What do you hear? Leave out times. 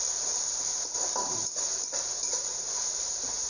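Chopped onions and ginger-garlic paste sizzling steadily in hot oil in a metal kadai as they are sautéed.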